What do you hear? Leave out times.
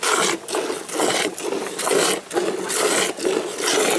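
Jets of milk squirting from a cow's teats into a steel pot of frothy milk as it is milked by hand, one squirt after another in a steady rhythm.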